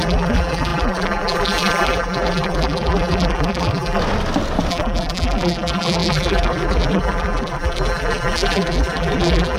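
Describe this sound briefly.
Heavy rain pelting a car's windshield and roof.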